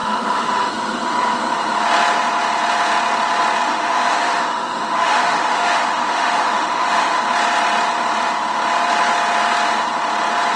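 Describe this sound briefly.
Vertical milling machine running.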